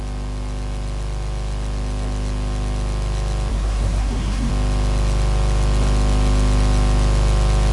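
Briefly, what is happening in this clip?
A steady low hum with several even tones stacked above it, growing gradually louder.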